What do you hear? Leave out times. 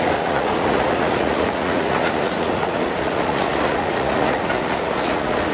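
Gravity slate train of narrow-gauge slate wagons coasting downhill with no locomotive: iron wheels rolling and clattering over the rail joints in a steady run.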